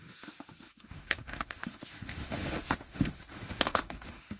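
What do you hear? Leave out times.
Shell of a large cooked lobster being cracked and pulled apart by gloved hands: a string of sharp cracks and crackling at irregular intervals, with rustling handling noise between them.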